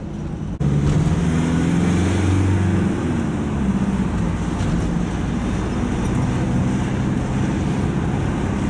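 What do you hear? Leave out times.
Engine and road noise of a moving vehicle, heard from inside the cabin.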